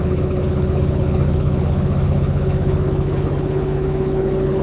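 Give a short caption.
Front-loading washing machine spinning up toward full spin speed: a steady motor and drum hum whose tone slowly rises in pitch as the drum speeds up.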